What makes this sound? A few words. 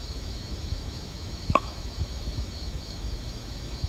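sambar deer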